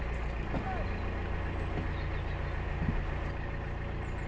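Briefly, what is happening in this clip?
A narrowboat's diesel engine running steadily at cruising speed, a low even drone whose pitch shifts slightly a few times.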